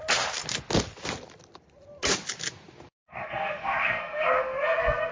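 A pack of beagles baying together, several wavering voices overlapping, starting just after halfway. Before that come a few loud bursts of rustling noise.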